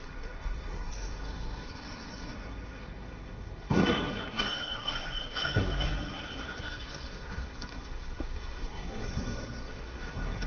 kunst beim bau, friedrichshain berlin
Berlin, Germany